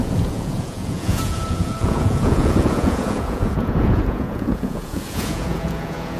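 Floodwater rushing in a fast, muddy torrent: a dense, loud rumble, heaviest in the low end, that swells loudest from about two to four and a half seconds in.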